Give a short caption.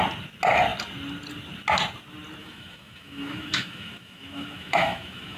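Eating sounds: a fork clicking and scraping on a ceramic plate, with mouth sounds of chewing. About five sharp clicks spread out.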